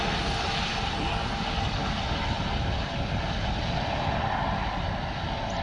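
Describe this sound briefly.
Eurocopter AS365 N3+ Dauphin helicopter in flight: turbine and rotor noise with the steady whine of its fenestron tail rotor.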